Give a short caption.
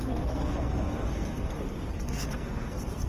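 Low, irregular rumble of wind and handling noise on a small handheld camera's microphone, with faint scratchy rustling.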